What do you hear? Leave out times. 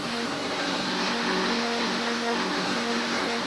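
Steady noise of a light helicopter hovering low, its rotor and turbine running, over rushing floodwater.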